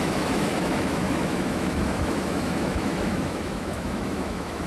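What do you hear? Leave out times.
Small sea waves washing and breaking against a flat, layered rock shelf.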